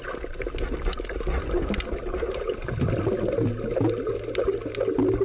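Water heard through a submerged camera: a muffled, churning gurgle of water and bubbles, with scattered sharp clicks.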